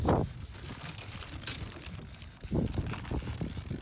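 Wind buffeting the microphone in rough, low rumbling gusts, strongest at the start and again about three seconds in.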